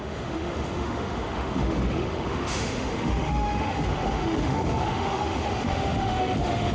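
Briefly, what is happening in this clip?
Electric commuter train running along a station platform, growing louder, with a series of wheel clacks over rail joints and a thin whine that slowly falls in pitch.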